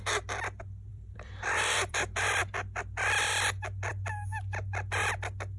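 Agitated hamster vocalizing: harsh, hissy squawks in bursts, the longest running for over a second near the middle, then a short high squeak about four and a half seconds in. The hamster is showing annoyance.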